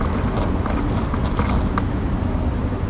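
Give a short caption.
A bicycle rolling on a concrete path, heard from a handlebar-mounted GoPro: steady wind and tyre rumble, with frequent small clicks and rattles from the bike and camera mount over the bumps.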